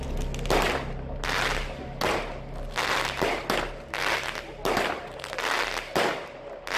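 Weco Sky Artist 19-shot firework battery firing: a quick string of about a dozen shots, one every half second or so, each a sharp bang that dies away quickly.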